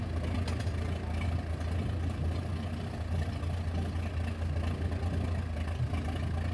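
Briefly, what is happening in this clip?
Farmall F-20 tractor's four-cylinder engine idling steadily, a low, even running note with no revving.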